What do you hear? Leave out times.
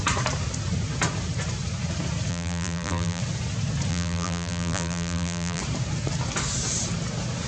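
A motor vehicle engine running steadily as a low rumble, with a few sharp clicks.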